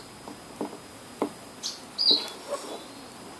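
A bird chirping: three short, high chirps about a second and a half apart, with a few faint light clicks in between.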